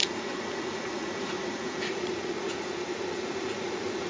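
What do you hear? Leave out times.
Steady hum of a desktop computer.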